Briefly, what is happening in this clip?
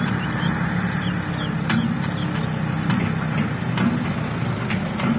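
Diesel engines of a working excavator and a loaded dump truck running steadily.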